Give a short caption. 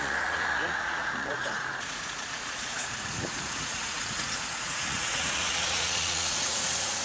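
Cars driving past on a road, with people talking nearby; the sound changes abruptly several times.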